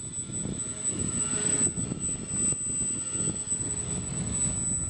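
Homemade box-wing RC plane's front-mounted motor and propeller running in flight. A steady high-pitched whine runs through a low rumbling noise.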